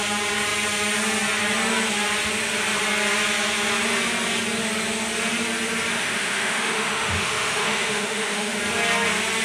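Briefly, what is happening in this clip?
Small quadcopter drone with brushless motors, a KS66 Inspire-style clone, in flight: its propellers make a steady buzzing whine of several close tones that waver slightly in pitch.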